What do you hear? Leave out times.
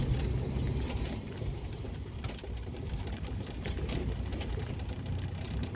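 Lowered Toyota Kijang on the move, heard from inside the cabin: a steady engine and road rumble.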